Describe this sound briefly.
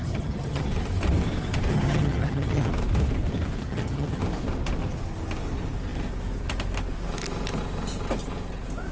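Inside a moving double-decker bus.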